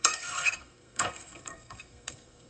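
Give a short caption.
Metal spoon stirring chicharrones (fried pork rinds) in a stainless steel pan.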